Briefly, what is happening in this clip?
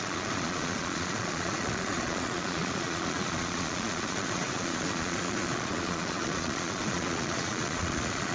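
Steady background hiss, even throughout, with a few faint low knocks.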